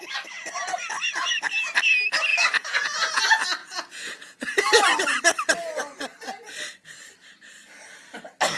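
Several people laughing hard together, with coughing mixed in. The laughter dies down after about seven seconds, and a short loud burst, likely a cough, comes just before the end.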